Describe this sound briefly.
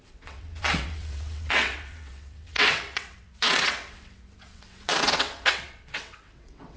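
Brown packing tape pulled off the roll again and again in short, harsh rips as it is wound around a bubble-wrap parcel, with crinkling of the plastic wrap between pulls.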